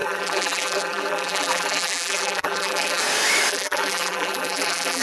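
Vacuum cleaner running with a steady suction hiss as its brush nozzle is drawn through a cat's fur. The hiss swells and eases slightly, and the sound drops out for an instant twice, about two and a half and four seconds in.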